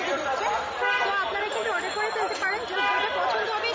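Street chatter of voices, with a vehicle horn honking twice: about a second in and again about a second before the end.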